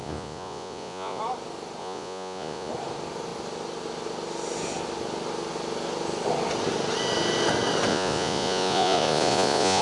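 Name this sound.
engine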